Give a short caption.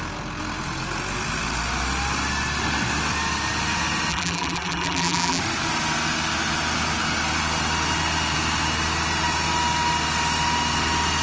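Farm tractor's diesel engine running under load as it tows a low-bed trailer carrying a road roller.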